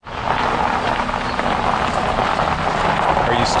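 Steady outdoor background noise with a low rumble beginning just after the start, and a brief spoken question, "Stoked?", near the end.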